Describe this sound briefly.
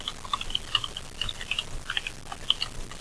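Typing on a computer keyboard.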